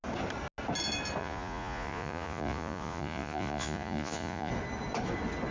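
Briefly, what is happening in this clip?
Articulated tram running toward the listener, its rumble growing as it nears.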